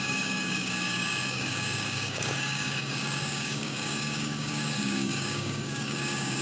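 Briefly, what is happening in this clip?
MN99S RC Land Rover Defender crawler's small electric motor and gearbox whining steadily as it crawls through mud.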